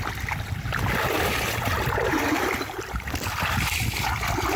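Muddy shallow water sloshing and splashing as a person wades and gropes through it with his hands, over a steady low rumble.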